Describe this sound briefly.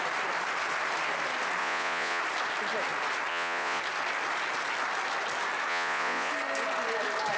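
Audience applauding steadily, the dense patter of many hands clapping at once.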